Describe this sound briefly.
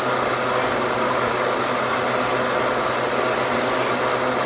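A steady motor hum with a constant low drone.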